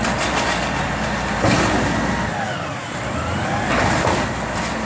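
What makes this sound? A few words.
garbage truck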